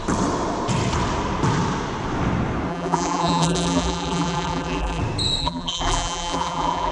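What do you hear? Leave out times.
Racquetball play in an enclosed court: the ball smacks off the walls, floor and strung racquets, each hit sharp and echoing. Athletic shoes squeak briefly on the hardwood floor as the players move.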